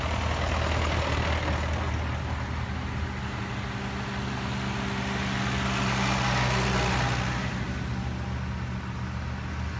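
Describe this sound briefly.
Vintage tractors drive past one after another with their engines running at low revs. The engine sound grows louder each time a tractor comes close and fades as it moves away.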